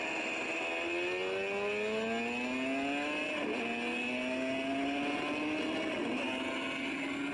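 Racing motorcycle engine in onboard track footage, played through a tablet's small speaker, accelerating hard with its pitch climbing, dropping at a gear change about three and a half seconds in and again near the end.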